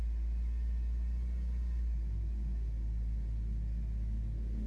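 Nissan Grand Livina X-Gear's four-cylinder petrol engine running steadily just after start-up, held at about 2,000 rpm instead of dropping to a normal idle, which the owner puts down to a failing fuel pump.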